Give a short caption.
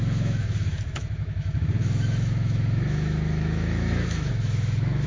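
A motor vehicle's engine running loudly and steadily.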